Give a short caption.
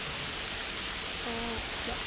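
Steady hiss of cold water spraying and pouring down from a pool splash-play structure.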